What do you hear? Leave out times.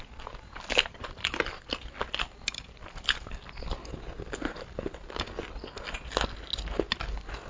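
Close-miked chewing and biting of a fried potato chop and a sandwich: a steady run of small crunches and mouth noises.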